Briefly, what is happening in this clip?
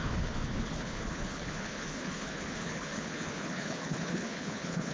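Wind blowing over the microphone.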